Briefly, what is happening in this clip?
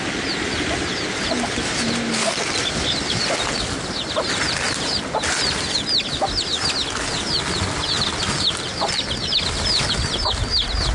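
Birds chirping.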